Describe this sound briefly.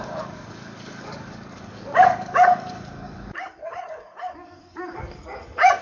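Dogs barking again and again in quick runs, chasing a herd of wild boar.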